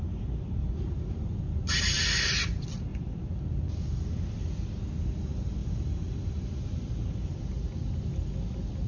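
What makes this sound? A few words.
spray bottle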